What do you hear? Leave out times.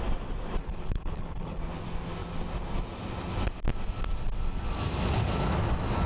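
Boeing 777 jet engines rumbling as the airliner rolls out along the runway after landing.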